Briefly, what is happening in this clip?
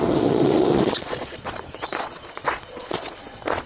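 Footsteps of a person walking with small dogs.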